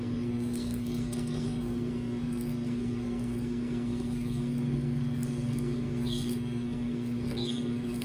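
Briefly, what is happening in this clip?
Baby Aldabra giant tortoises munching crisp lettuce leaves, a soft irregular patter of small bites and crunches, over a steady low mechanical hum. A few short high chirps come and go.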